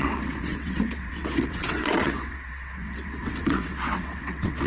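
Light knocks and clicks of hard plastic being handled as a bracket is worked loose from a car headlight assembly housing, three or four separate knocks.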